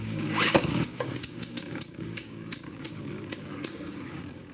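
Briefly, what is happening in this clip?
Two Beyblade spinning tops whirring on the floor of a plastic stadium.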